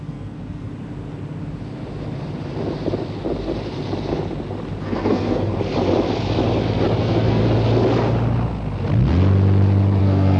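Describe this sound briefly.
Wind blowing over snow.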